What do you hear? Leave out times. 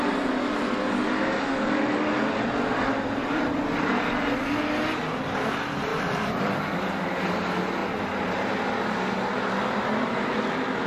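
A pack of dirt-track street stock race cars running together, several engines revving and easing off in turn as the cars lap, the pitch rising and falling continuously.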